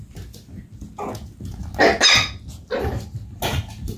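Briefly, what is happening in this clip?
Chihuahua puppies giving short yips and whimpers at scattered moments.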